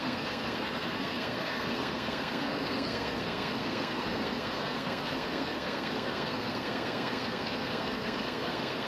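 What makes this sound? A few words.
printing press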